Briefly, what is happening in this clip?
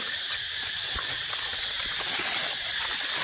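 Forest insect chorus, a steady high-pitched drone of several constant tones, with a few loud bursts of dry leaves and twigs rustling and crackling.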